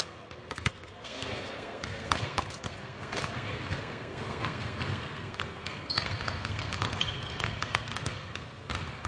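Several basketballs bouncing irregularly on a hardwood court in a large arena during a shootaround, with indistinct voices underneath.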